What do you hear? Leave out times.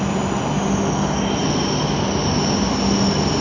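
W7-series Shinkansen high-speed train running into the platform and braking. It grows steadily louder as it approaches, and high whines fall slowly in pitch as it slows.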